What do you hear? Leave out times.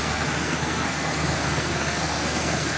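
Train power-van generator engine running steadily: a constant low hum with an even hiss above it.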